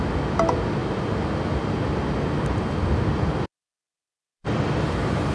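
Steady low background rumble picked up by a phone microphone outdoors, with a faint click about half a second in. The sound cuts out completely for about a second, about three and a half seconds in: an audio dropout in the live stream.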